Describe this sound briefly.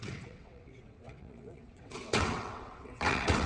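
Squash rally: a hard rubber squash ball struck by rackets and smacking against the court walls.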